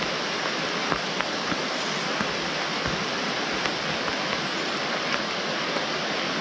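Rain falling on a shallow, rocky creek, blended with the steady rush of water over the riffles, with scattered light ticks of drops landing close by.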